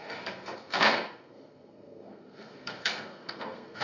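A few sharp knocks and cracks, the loudest about a second in, as a fibreglass vertical-stabiliser part is worked free of its mold.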